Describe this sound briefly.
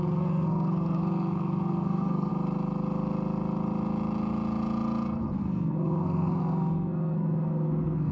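Straight-piped Ford Mustang Shelby GT350's 5.2-litre flat-plane-crank V8 with long-tube headers, heard through a microphone at the exhaust while driving. The engine note climbs slowly under light throttle and drops back several times between gears.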